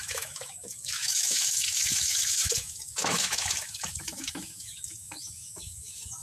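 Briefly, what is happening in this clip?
Water splashing and sloshing in a tub as things are washed by hand, in several bouts with short pauses between.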